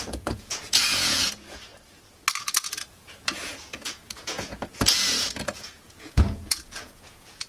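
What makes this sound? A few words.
drill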